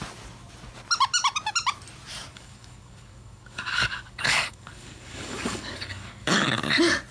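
Small black dog vocalizing close up: a quick run of about eight high-pitched yips about half a second in, then a few short rough growly noises, the loudest near the end.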